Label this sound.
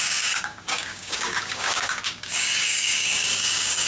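spray paint can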